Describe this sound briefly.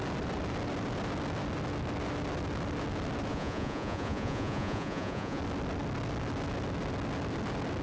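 Motorcycle cruising at a steady speed: an unchanging engine note under a constant rush of wind and road noise on the handlebar-mounted microphone.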